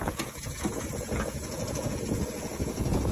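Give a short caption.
A small engine running steadily at idle aboard a wooden boat.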